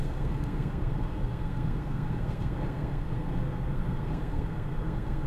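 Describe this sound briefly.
Inside a KiHa 110 diesel railcar under way: the Niigata DMF13HZA turbocharged diesel engine droning steadily under the constant rumble of wheels on rail.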